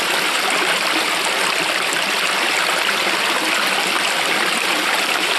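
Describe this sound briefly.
Mountain stream running: a steady, even rush of flowing water that does not let up.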